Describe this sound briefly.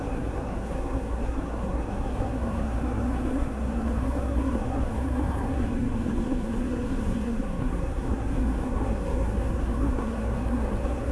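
Kawasaki Ninja 300 parallel-twin engine pulling away under throttle.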